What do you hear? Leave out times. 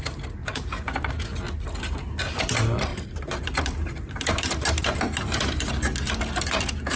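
Irregular light clicks and taps from handling a laser printer's flat ribbon cables and plastic parts.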